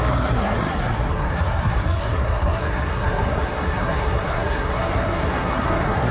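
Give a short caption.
Heritage diesel-electric locomotives hauling a passenger train, their engines rumbling steadily at a distance.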